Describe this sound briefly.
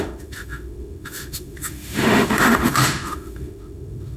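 Cardboard and plastic packaging rustling and scraping as a small thermostat room sensor is lifted out of its box.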